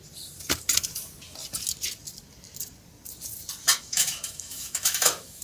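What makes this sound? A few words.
firewood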